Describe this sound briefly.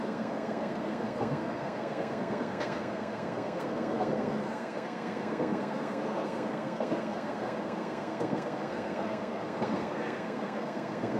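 Onboard running noise of a Kanto Railway KiHa 350 diesel railcar under way: a steady diesel engine drone and wheel rumble on the rails, with scattered wheel clacks.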